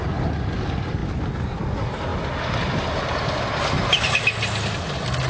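Subaru Impreza rally car approaching on a gravel stage: its engine is a distant rumble at first, then grows louder, with a clear engine note near the end. A few short high chirps sound about three and a half seconds in.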